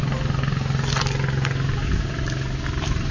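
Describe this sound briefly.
A steady low engine drone, with a few sharp clicks over it.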